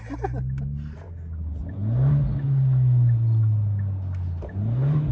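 Kia Ceed GT's 1.6-litre turbocharged four-cylinder pulling under throttle through a straight-through aftermarket exhaust silencer, a deep drone. The revs jump sharply about one and a half seconds in and hold, dip briefly near the end and climb again.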